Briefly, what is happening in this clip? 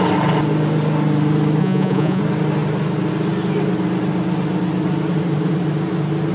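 Ferrari Enzo's V12 with FXX exhausts idling steadily.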